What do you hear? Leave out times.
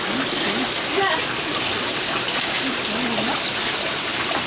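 Steady rush of a mountain creek, with scattered splashes from a child swimming and paddling in a rocky pool. Faint voices sound underneath.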